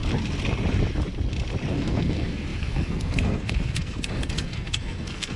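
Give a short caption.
Mountain bike riding fast down a dirt forest trail on Maxxis DHF tyres: wind buffeting the camera microphone over a constant rumble of tyres on dirt.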